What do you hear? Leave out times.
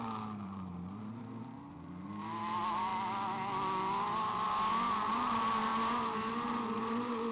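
Off-road racing buggy engines running hard, the engine note rising and falling with throttle and gear changes.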